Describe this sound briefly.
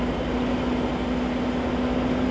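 A steady machine drone: a constant low hum over an even rushing noise, unchanging throughout.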